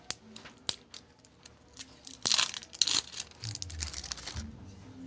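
Small plastic cosmetic jar of sunblock cream being handled and worked at to open it: a few light plastic clicks, then a loud crinkling, tearing rustle of plastic about two and a half seconds in.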